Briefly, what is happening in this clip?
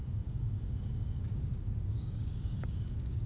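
Tamiya Dual Rider RC trike's small electric motor and gears whining in short bursts that rise and fall in pitch as the throttle comes on and off, over a steady low rumble.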